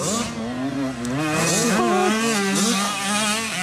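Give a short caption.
Motocross dirt bike engines revving as riders accelerate and work the throttle.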